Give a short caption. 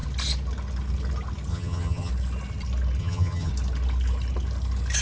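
Aerosol carburetor cleaner sprayed onto a varnished carburetor in a series of hissing bursts.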